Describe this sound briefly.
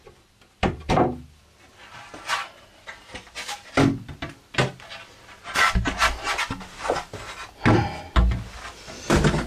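Timber shelf boards scraping, rubbing and knocking against a wooden shelf frame as they are slid into place by hand, in irregular bursts with a few sharper knocks.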